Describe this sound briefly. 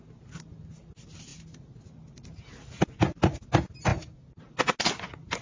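Close handling sounds of plastic bottles being unpacked from a cardboard case and set onto a plastic fridge shelf, in quick runs of small clicks and knocks.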